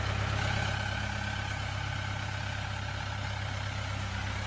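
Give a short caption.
Mahindra compact tractor's diesel engine running steadily as the tractor drives slowly with a load on its loader forks.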